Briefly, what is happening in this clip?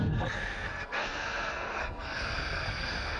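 A person breathing heavily close to the microphone, noisy breaths following one another with short pauses between them.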